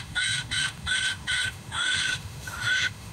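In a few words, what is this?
junglefowl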